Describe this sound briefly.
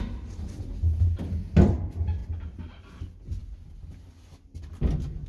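An old ZREMB Osiedlowy passenger lift.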